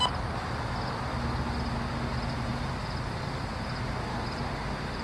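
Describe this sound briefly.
Distant diesel freight locomotives rumbling as they climb a grade, heard as a steady low hum under an even outdoor hiss.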